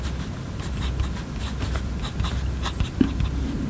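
Parker Duofold fountain pen nib writing on paper: faint, short scratchy strokes.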